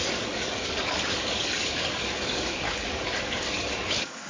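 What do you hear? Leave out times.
Kitchen tap running into a stainless steel sink while a cutting board is scrubbed with a brush under the stream.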